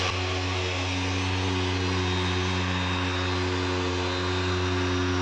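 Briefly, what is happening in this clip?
Small corded rotary polisher with a foam pad, run against a plastic headlight lens to polish out the oxidation.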